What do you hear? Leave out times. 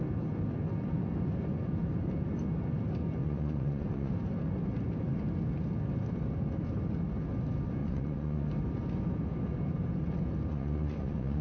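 Cabin noise inside an Airbus A320 during its takeoff run and climb-out: the twin turbofan engines at takeoff power make a steady, loud low rumble, with thin whining tones above it.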